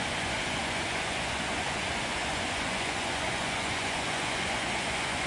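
Water pouring steadily over a low concrete dam spillway, a constant rushing roar with no breaks.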